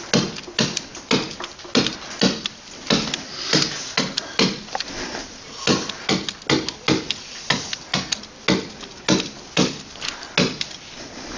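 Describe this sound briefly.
Stylus tapping against a hard writing surface with each handwritten stroke.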